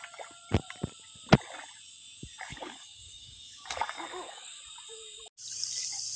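Water splashing and sloshing as a person wades in a shallow pond and gropes in the water beside a plastic basin, with three sharp knocks in the first two seconds. A steady high-pitched drone of insects runs underneath, louder after a cut near the end.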